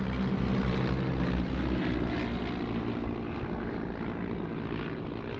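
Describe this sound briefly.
Three de Havilland Tiger Moth biplanes flying past in formation, their four-cylinder inline piston engines and propellers droning together.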